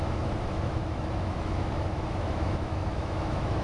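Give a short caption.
Cabin noise of a New Flyer Xcelsior XN60 articulated bus cruising at highway speed: a steady low drone from its Cummins ISL engine mixed with road and tyre noise.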